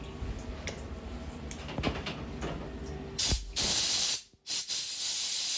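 Compressed-air blow gun hissing in blasts to clear chips, coolant and cut-off scrap pieces from a part on a CNC mill. It starts about halfway in with two short bursts, stops briefly, then blows steadily.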